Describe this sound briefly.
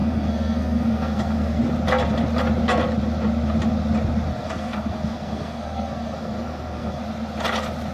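A 2012 Kubota KX121-3 mini excavator's diesel engine runs under hydraulic load while the bucket digs, with scattered clanks and scrapes of steel in rocky dirt.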